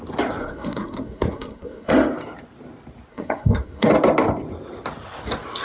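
Scattered clicks and knocks as the retaining pin is pushed down into a Moen shower valve's brass body to lock the new cartridge in place, the loudest knock about two seconds in.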